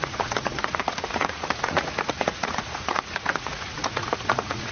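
Steady rain, with many separate drops striking close by in sharp irregular taps, several each second.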